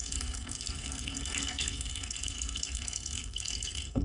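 Water poured from a jug into the bottom of an empty ceramic toilet tank, a steady splashing stream. The pour stops just before the end, followed by a short knock.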